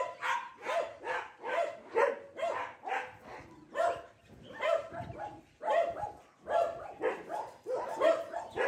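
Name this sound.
dog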